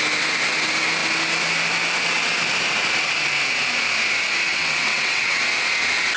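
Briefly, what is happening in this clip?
Supercharged BMW M54 2.5-litre straight-six making a full-throttle dyno pull in fifth gear.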